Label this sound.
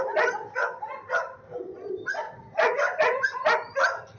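dog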